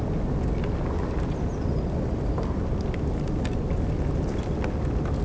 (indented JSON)
{
  "title": "berlin, plänterwald: spreeufer, steg - the city, the country & me: icebreaker, coal barges",
  "date": "2012-02-12 16:09:00",
  "description": "icebreaker opens a channel through the ice, coal barges on their way to the nearby power plant, cracking ice-sheets\nthe city, the country & me: february 12, 2012",
  "latitude": "52.47",
  "longitude": "13.49",
  "altitude": "31",
  "timezone": "Europe/Berlin"
}